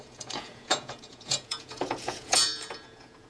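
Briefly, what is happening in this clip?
Screwdriver turning a mounting bolt through a washer and bracket into the back of a flat-screen TV, making small metal clicks and scrapes.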